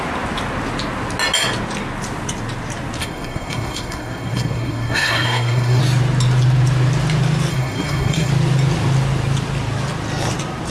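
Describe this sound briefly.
Chopsticks and spoons clicking and clinking against porcelain bowls while people eat.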